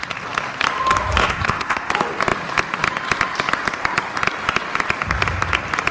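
Audience applauding: many people clapping together, breaking out suddenly and continuing steadily.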